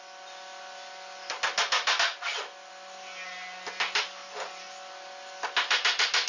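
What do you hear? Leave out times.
Hammer driving small nails through a thin panel into a wooden frame.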